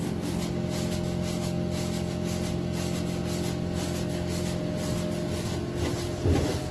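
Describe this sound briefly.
Touchless in-bay car wash (Magic Wand neXus) heard from inside the car.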